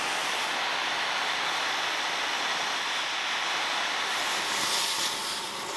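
Oxy-acetylene cutting torch blasting out a frame rivet: a steady, loud hiss of the cutting jet, shifting a little near the end.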